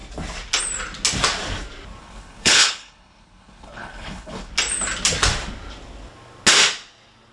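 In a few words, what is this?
air rifle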